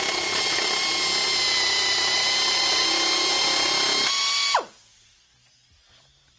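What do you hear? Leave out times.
Pneumatic reciprocating air saw cutting through a plastic grille shell.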